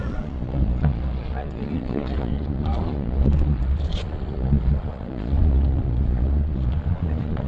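Wind rumbling on an action camera's microphone, with a few light clicks and knocks.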